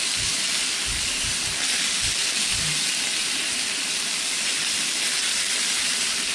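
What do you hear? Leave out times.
Walleye fillets frying in butter on a Blackstone flat-top griddle: a steady sizzling hiss.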